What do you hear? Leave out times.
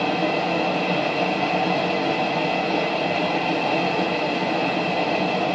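A forge runs with a steady roar throughout.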